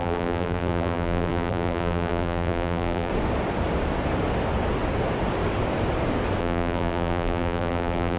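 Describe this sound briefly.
Giessbach Falls' water pouring down in a steady, continuous roar.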